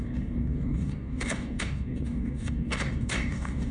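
A deck of tarot cards being shuffled by hand, with a few crisp card snaps from about one and a half seconds in, over a low steady hum.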